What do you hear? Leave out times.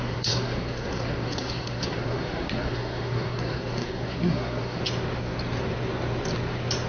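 Close-up eating sounds of shrimp being chewed: wet squishing and scattered mouth clicks and smacks.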